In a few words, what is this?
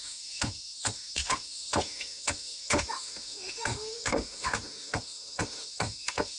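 chopping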